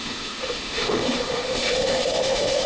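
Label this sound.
water tap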